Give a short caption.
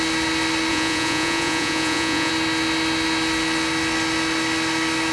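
3D printer standing still with its cooling fans running: a steady hum with a high whine, unchanging throughout.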